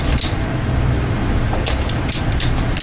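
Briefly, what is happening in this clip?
Skewb twisty puzzle being turned by hand.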